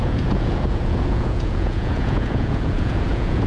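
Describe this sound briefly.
Steady wind noise buffeting the microphone while riding an electric moped.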